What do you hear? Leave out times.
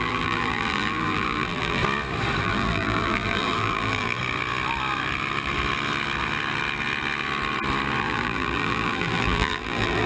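Honda TRX450 quad's single-cylinder four-stroke engine at race pace on a dirt flat track, revving up and down through the turns.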